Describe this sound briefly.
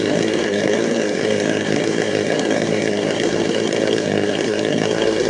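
Ported Coocheer 6200 two-stroke chainsaw running steadily at high revs while its carburettor is being leaned out.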